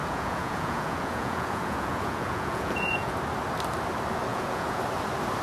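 Steady background rushing noise, with a short high beep about three seconds in.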